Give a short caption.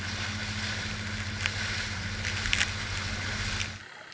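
A dive boat running at speed: a steady engine hum under water rushing and splashing along the hull.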